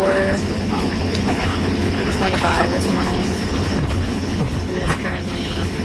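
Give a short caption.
Steady, loud hum of a jet airliner's cabin, with indistinct voices talking over it.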